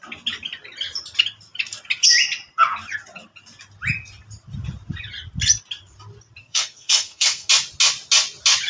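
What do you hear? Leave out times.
A mixed aviary of small cage birds chirping and squawking.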